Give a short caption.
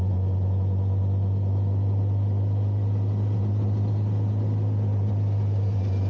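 Benelli TRK 502 X motorcycle's parallel-twin engine running steadily under way.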